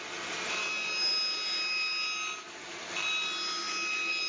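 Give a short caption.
Bandsaw ripping glued-up hardwood panels lengthwise along the fence: steady cutting noise under a thin whine. The sound dips briefly a few times as one pass ends and the next is fed.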